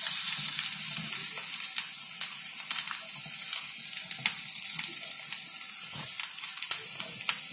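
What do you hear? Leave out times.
Potato masala sizzling in hot oil in a kadai, with cooked rice piled on top: a steady hiss with frequent small pops and crackles.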